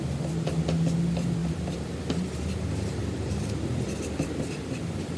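Marker writing on a dry-erase whiteboard: faint, short scratching and squeaking strokes as letters are drawn.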